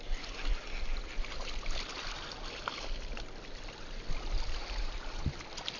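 Wind buffeting the microphone in an uneven low rumble, over a steady rush of spillway water.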